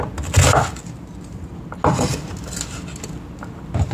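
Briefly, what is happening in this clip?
Chef's knife cutting half an onion into chunks on a wooden cutting board: separate chops at irregular intervals, each a sharp knock of the blade on the board.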